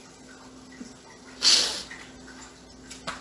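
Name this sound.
breath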